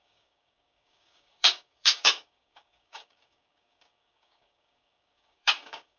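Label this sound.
laptop casing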